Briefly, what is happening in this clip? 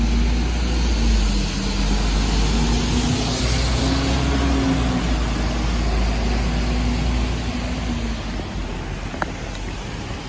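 Road traffic on a rain-soaked street: tyres hiss on the wet road as cars pass in several waves.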